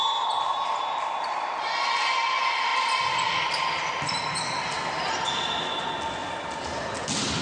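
Indoor volleyball rally echoing in a sports hall: the ball struck by players, sneakers squeaking in short high chirps on the court floor, and players and spectators calling out. A louder impact comes about six and a half seconds in.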